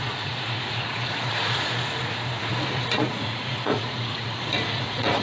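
Pork pieces in a soy and pineapple-juice sauce sizzling in a metal wok as the juice cooks down. From about two and a half seconds in, a metal spatula knocks sharply against the wok about five times while stirring.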